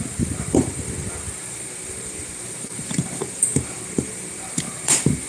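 Hard plastic clicks and knocks as camera batteries are pushed into the slots of a Telesin battery charging box, a sharp one about half a second in and a run of small ones later. The loudest click comes near the end as the box's lid snaps shut.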